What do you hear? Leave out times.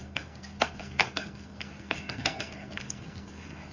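Eating at close range: chewing with scattered light clicks of chopsticks and dishes and a few brief rustles, over a steady low hum.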